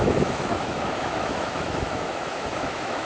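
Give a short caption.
Sea surf breaking and washing up a sandy beach, with wind buffeting the microphone.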